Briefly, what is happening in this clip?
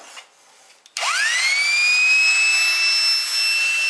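1953 Porter Cable worm drive trim saw running with no load on its first test run after reconditioning.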